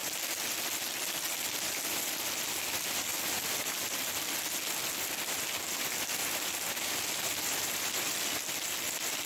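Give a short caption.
Steady rain shower: an even hiss of falling drops, with no let-up.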